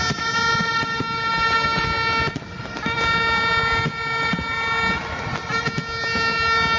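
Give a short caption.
A horn blowing one long, steady note over the crackle and bangs of an aerial fireworks display.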